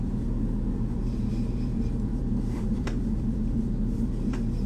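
Steady low hum of room tone, with two faint clicks about three seconds and four and a half seconds in.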